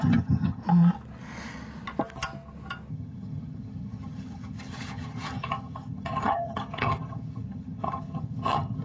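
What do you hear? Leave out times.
Scattered metallic clinks and knocks of a wrench and a new sway bar end link being handled against a car's front suspension.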